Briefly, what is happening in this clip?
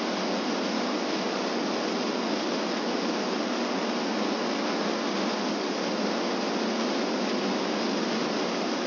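Small waterfall pouring steadily over boulders into a rocky mountain stream: an even, unbroken rush of water.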